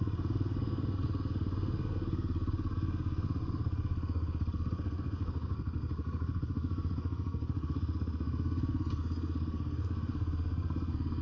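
Yamaha Raptor quad's single-cylinder four-stroke engine running at low, steady revs on a slow trail crawl, with an even, fast pulse from the exhaust. A couple of faint clicks come about two thirds of the way through.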